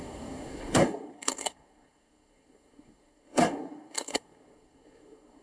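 Remington 870 12-gauge pump-action shotgun firing twice, about two and a half seconds apart. Each shot is followed within about half a second by two quick clacks as the slide is racked back and forward to chamber the next shell.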